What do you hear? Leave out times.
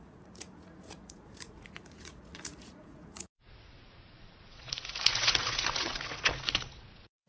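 Hands squishing and poking soft slime, with many faint crackles and small pops.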